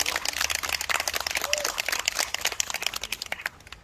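An audience applauding, the clapping thinning out and dying away near the end.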